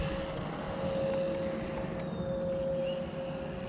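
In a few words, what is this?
RC car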